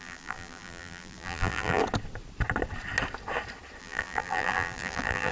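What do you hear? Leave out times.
Wind buffeting an action camera's microphone as a steady rushing noise.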